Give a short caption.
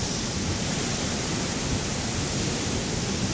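Steady hiss of rain during a thunderstorm.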